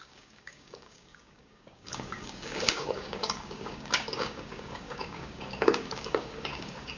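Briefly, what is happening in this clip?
Close-miked eating by hand: wet chewing and smacking, with fingers squishing through rice soaked in curry sauce.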